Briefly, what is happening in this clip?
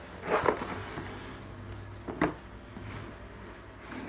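Cardboard product box being handled and turned over: irregular rubbing, scraping and knocks.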